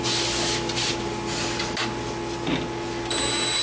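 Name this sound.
power drill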